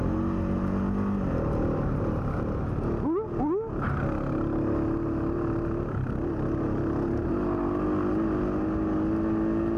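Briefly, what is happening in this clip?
Honda ATV engine running under load while climbing a grassy hill trail, its revs rising and falling with the throttle.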